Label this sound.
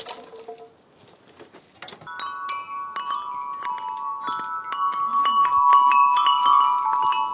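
chimes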